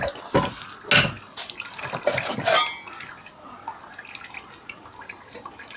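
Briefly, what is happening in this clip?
Water dripping and squelching from wet paper pulp being squeezed in a homemade steel briquette press.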